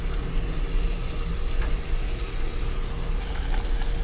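Seasoned broth with chicken mince and daikon chunks bubbling and sizzling in a pot on the heat, a steady crackling simmer. A faint click at the start, and the crackle gets brighter near the end.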